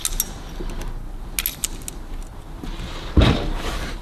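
Small metal hub parts clicking and clinking as they are handled on a workbench, then a single heavy thump about three and a half seconds in as the spoked motorcycle wheel is stood upright.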